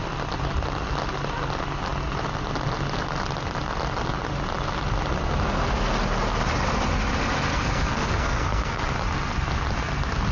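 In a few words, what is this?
rain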